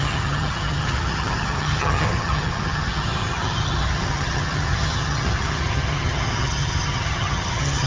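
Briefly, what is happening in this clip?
Volvo EW145B wheeled excavator's diesel engine running steadily as the machine digs.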